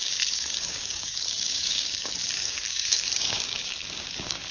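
Pork belly in a sticky soy, chilli and honey sauce sizzling steadily in a frying pan, with many small pops and crackles, as it browns.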